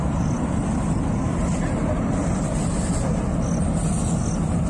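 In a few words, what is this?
ambient noise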